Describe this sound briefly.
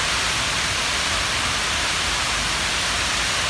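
Heavy rain pouring down: a steady, dense hiss with a low rumble underneath.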